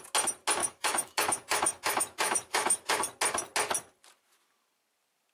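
Rubber mallet striking an aluminium motorcycle engine crankcase in a steady series of sharp knocks, about three a second, that stop about four seconds in. The blows are tapping the crankcase halves apart.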